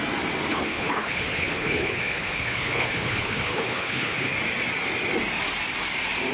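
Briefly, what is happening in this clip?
High-pressure wand at a self-serve car wash spraying water onto a car's body.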